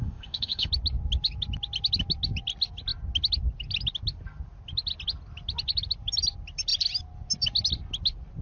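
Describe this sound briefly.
European goldfinch singing.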